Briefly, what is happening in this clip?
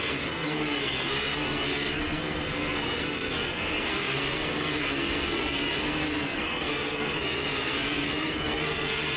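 Small RC quadcopter's electric motors and propellers buzzing up close, the pitch wavering up and down continuously as the motors change speed.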